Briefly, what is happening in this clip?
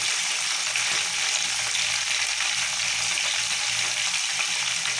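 Chicken pieces deep-frying in an aluminium pot of hot oil, a steady sizzle and bubbling as the water cooks out of the meat. A low steady hum runs underneath.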